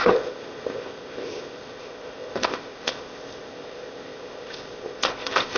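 Plastic clicks and knocks as the auto-darkening lens cartridge of a Lincoln Viking 3350 welding helmet is unlatched, lifted out and set down on the bench. Two loud clicks right at the start, a few faint clicks in the middle, and a quick cluster of taps near the end.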